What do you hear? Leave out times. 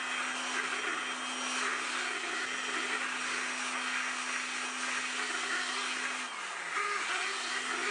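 Electric handheld air blower running steadily, blowing leftover toner out of a laser printer toner cartridge's waste-toner hopper.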